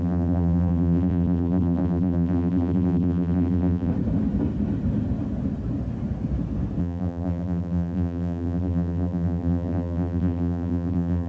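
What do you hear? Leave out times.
Freight cars of a passing Union Pacific train rolling by.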